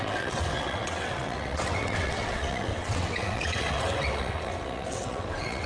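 Badminton doubles rally: several sharp racket strikes on the shuttlecock, footsteps thudding on the court, and brief shoe squeaks in the middle, in an echoing sports hall.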